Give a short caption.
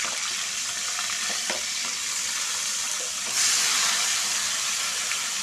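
Hot oil sizzling in an aluminium wok as ground chilli paste for sambal is fried and stirred with a metal slotted spatula.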